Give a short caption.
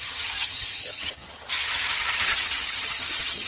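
Saker 4-inch mini cordless electric chainsaw running and cutting through a dry branch, its chain rasping through the wood.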